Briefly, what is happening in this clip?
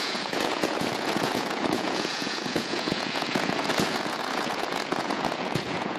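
Large aerial fireworks display: a dense, unbroken barrage of overlapping shell bursts and bangs, many at once, with no pause.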